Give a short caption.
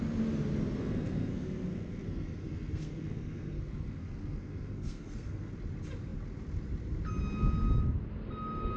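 Thomas C2 school bus reversing: its engine running throughout.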